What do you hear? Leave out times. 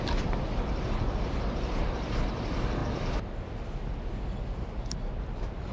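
Steady rush of flowing river water.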